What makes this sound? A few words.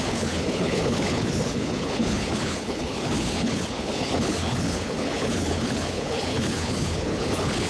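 freight train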